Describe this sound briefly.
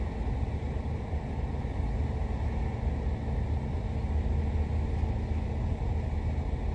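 Car engine idling, a steady low rumble heard from inside the cabin with the driver's window down, with a faint steady hum above it.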